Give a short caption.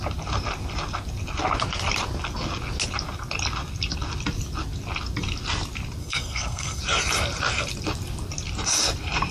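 Close-miked mouth sounds of a person eating spicy noodle soup.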